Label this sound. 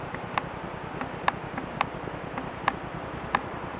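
ticking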